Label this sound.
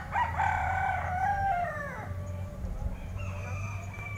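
rooster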